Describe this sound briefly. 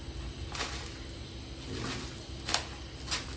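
Dry muesli being poured from a packet into a ceramic bowl: a continuous light rattle of flakes and nuts landing.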